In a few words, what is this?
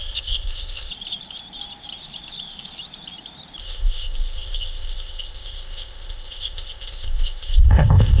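bird chicks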